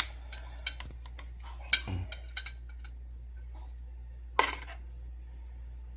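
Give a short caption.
A metal spoon and fork clinking and scraping against a metal roasting pan and a ceramic plate while fish is served, several separate clinks. A steady low hum runs underneath.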